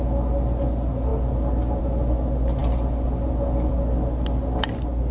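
A few short computer-mouse clicks, some in quick pairs, while a file dialog is browsed: one at the start, one about two and a half seconds in and a sharper one about four and a half seconds in. Under them runs a steady low electrical hum.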